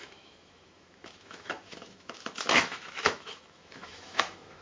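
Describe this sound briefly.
A large cardboard shipping box being opened by hand: rustling and scraping of cardboard and packing, broken by a series of sharp knocks and cracks.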